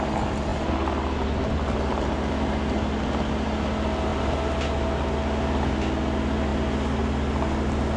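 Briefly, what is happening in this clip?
Skid steer loader engine running steadily.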